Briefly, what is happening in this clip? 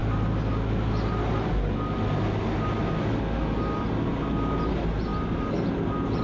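A heavy construction vehicle's reversing beeper sounding a steady series of single-pitch beeps over its running diesel engine.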